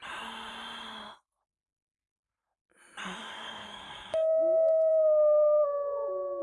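Two short breathy sighs, then, about four seconds in, a loud dog howl: one long held note with a second howl gliding beneath it, the pitch sinking toward the end.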